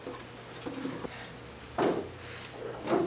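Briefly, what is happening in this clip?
Aquarium rocks being handled and set into gravel substrate: small scrapes and clicks of stone on gravel.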